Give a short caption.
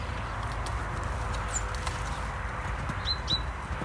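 Kars shepherd dog scrabbling at the hollow base of a tree stump: faint scuffs and knocks of paws against wood and dry brush. A few short, high bird chirps come now and then.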